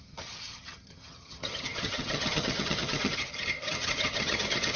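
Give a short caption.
JACK industrial single-needle sewing machine running as it topstitches a seam.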